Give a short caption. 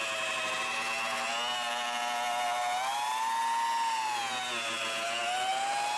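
Electric polisher with a foam pad running continuously while buffing a plastic camper bubble window.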